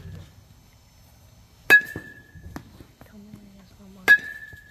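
A youth metal baseball bat hits two tossed baseballs, about two seconds and a little past four seconds in. Each contact is a sharp ping with a short ringing tone.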